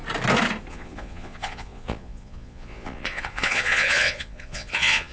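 A drinking glass and kitchen things clinking and knocking as they are handled: several sharp separate clinks, with a short stretch of rubbing or rustling between them.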